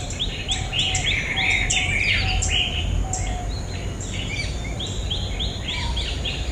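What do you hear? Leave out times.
Wild birds calling.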